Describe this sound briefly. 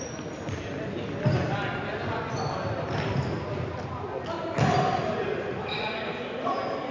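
Futsal match play in a reverberant sports hall: ball kicks and bounces on the wooden floor, short high squeaks of players' shoes, and players' shouts.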